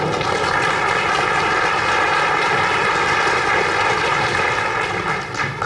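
Audience applauding steadily, then dying away at the end.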